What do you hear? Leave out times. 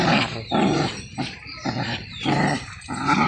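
Two puppies growling in short, rapid bouts as they wrestle and bite at each other.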